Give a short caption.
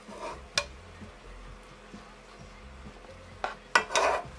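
A metal slotted spatula scraping and tapping in a non-stick frying pan and against a plate as sautéed spinach, mushrooms and onions are scooped out. The sounds come as scattered short strokes with pauses between them.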